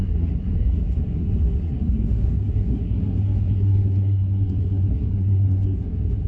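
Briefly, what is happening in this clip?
Intercity coach cruising, heard from inside the cabin: a steady low rumble of engine and road noise, with a few faint clicks and rattles.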